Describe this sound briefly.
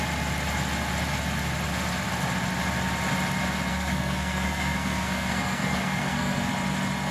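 Heavy diesel farm machinery running steadily: a Ploeger self-propelled pea harvester working the field, its engine hum unbroken.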